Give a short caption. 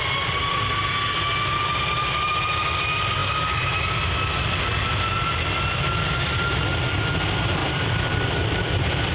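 Airbus A330-300 jet engines spooling up.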